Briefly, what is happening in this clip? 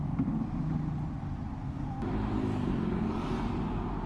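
Busy road traffic, cars and motorcycles going by in a steady rumble.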